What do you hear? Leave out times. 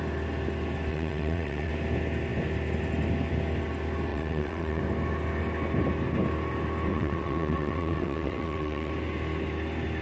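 Speedboat engine running steadily at full throttle while the boat is under way, with wind noise over it.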